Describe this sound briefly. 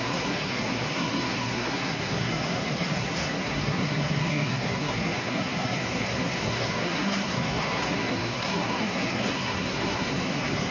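Flatbed printer running as it prints: a steady mechanical whir and hiss of fans and motors, with a thin steady tone and a few faint ticks.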